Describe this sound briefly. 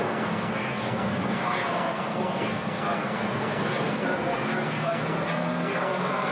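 A pack of saloon stock cars racing together, many engines revving up and down at once in a steady, loud blend.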